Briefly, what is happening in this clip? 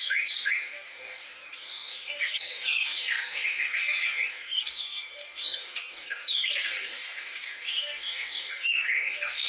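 Several birds singing and chirping at once, a dense chorus of quick trills and rapidly repeated notes that overlap without a break.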